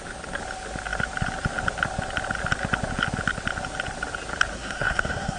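Muffled underwater noise picked up through a submerged camera's housing: a steady high hum with many irregular low knocks and crackles.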